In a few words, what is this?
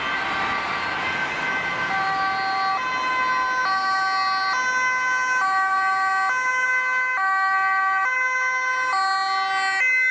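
ambulance siren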